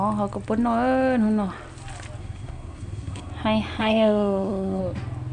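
A person's voice speaking in two stretches, the first at the start and the second from about three and a half seconds in, over a steady low hum.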